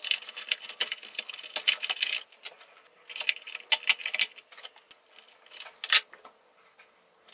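Irregular small clicks and rattles of a hand handling stiff wires and plastic distribution blocks inside an electrical control cabinet, with one louder click about six seconds in and fewer sounds near the end.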